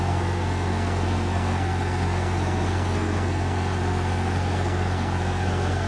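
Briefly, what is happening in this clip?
Miller Big Blue 400D welder-generator's diesel engine running steadily under load, carrying the house with a 4-ton AC compressor on at about 29 amps.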